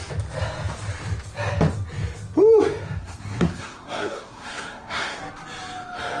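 A boxer panting hard to catch his breath after a hard round, with one short vocal grunt about two and a half seconds in.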